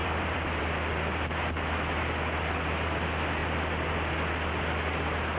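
Steady loud hiss of an open aviation radio channel in the headset audio, limited to the voice range and ending with a click near the end: a transmitter left keyed on the tower frequency, which the pilot puts down to somebody's stuck radio. Under it runs the steady low drone of the Mooney M20C's engine and propeller.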